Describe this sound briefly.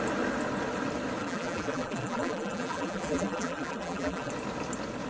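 Propane-fired Stirling engine running steadily and quietly, driving its DC generator under charging load, an even whirr and hiss.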